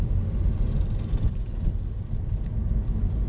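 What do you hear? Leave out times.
A car driving slowly, heard from inside the cabin: a steady low rumble of road and engine noise, with a few faint clicks and knocks.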